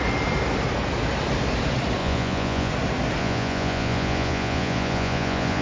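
Waterfall running steadily: water cascading down a rock chute into a pool, an unbroken even rush of noise.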